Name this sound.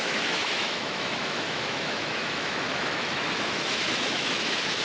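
ocean surf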